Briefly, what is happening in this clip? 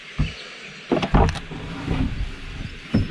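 Car's rear side door being unlatched and swung open.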